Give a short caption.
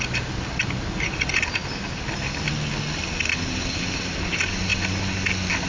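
Mazda pickup truck engine running, its pitch rising and falling as it approaches.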